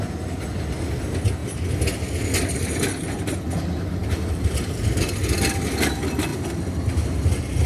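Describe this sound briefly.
Tram running on its rails: a steady low rumble with wheel and rail clatter.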